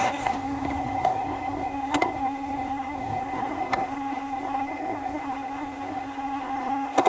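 Sharp clacks of red deer stags' antlers knocking together as they spar: a few single knocks, the loudest about a third of the way in, and a quick double knock near the end. A steady hum runs underneath throughout.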